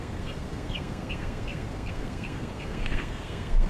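A songbird calling: a steady run of about eight short, high, down-slurred notes, roughly three a second, that stops about three seconds in. Near the end a sharp knock and then a low thump.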